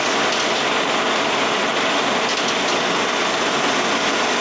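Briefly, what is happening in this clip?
1952 Bullard Cutmaster vertical turret lathe running under its 30-horsepower main motor, its 36-inch faceplate table turning: a steady, even mechanical whir with a few faint ticks.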